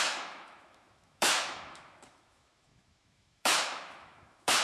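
Four pistol shots from a small two-tone (silver and black) handgun, fired one-handed at uneven intervals, each followed by an echo that dies away over about a second.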